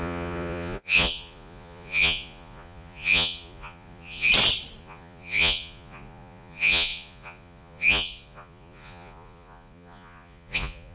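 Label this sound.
lovebird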